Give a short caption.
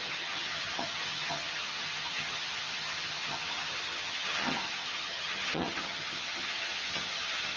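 Turkey sausage and meat frying in a hot sauté pan, a steady sizzle while it is stirred, with scattered knocks and scrapes of the utensil against the pan.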